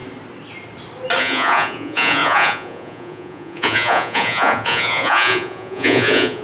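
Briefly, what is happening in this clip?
Metal spatula scraping the inside of an aluminium kadai, about fifteen short strokes, as the cooked curry is scooped out into a steel bowl.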